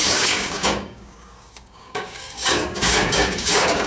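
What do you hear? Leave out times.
A loose sheet-steel floor patch panel being slid, pushed and shifted against a 1966 Ford F100's cab floor while it is trial-fitted, making irregular scraping and rubbing of metal on metal with a few sharp knocks.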